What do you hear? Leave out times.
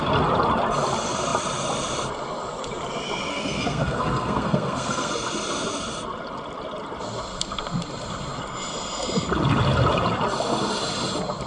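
Scuba diver breathing through a regulator underwater.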